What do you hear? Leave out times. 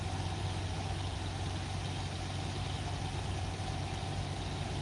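Steady drone of engine-driven pumps running without a break, with the continuous hiss and splash of a high-pressure water jet blasting into wet sand.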